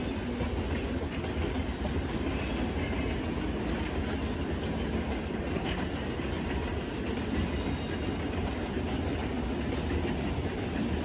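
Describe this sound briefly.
Lake Superior & Ishpeming Railroad ore hopper cars rolling past: a steady rumble of steel wheels on rail with clickety-clack over the rail joints.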